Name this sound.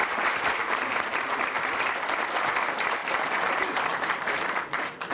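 applause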